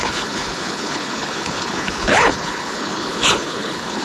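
Steady rush of river water, with fly line swishing twice as it is picked up and cast. The louder swish comes about halfway through and a shorter one follows about a second later.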